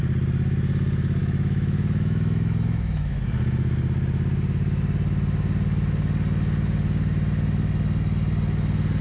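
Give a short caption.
Triumph parallel-twin motorcycle engine and exhaust pulling steadily while riding, heard from the saddle.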